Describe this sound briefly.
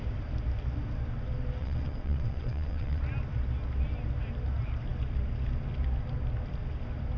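Outboard motors of bass boats idling at low speed, a steady low rumble.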